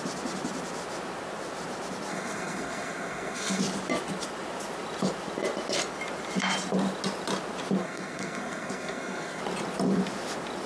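Light rubbing at first, then a string of short metallic clicks and clinks as a small round metal tin is handled and opened next to a steel kitchen knife, the sharpest clink just past the middle.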